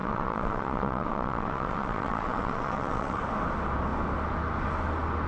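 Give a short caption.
Steady road and tyre noise of a car cruising at highway speed.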